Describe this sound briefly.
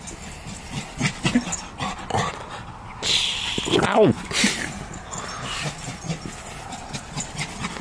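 Small Lhasa Apso–Shih Tzu cross dog panting, with faint soft sounds of it moving about on grass.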